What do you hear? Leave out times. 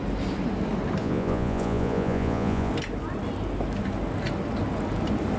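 Raclette cheese under an electric grill, making a steady crackling hiss, with indistinct crowd chatter behind it.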